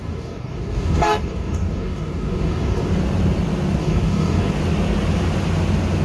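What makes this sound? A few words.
bus horn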